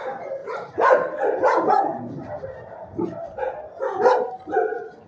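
A dog barking several times in short bursts, the loudest about half a second in and again a little past the middle.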